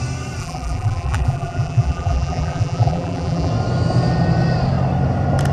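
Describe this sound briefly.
Car engine heard from inside the cabin as the car accelerates from walking pace.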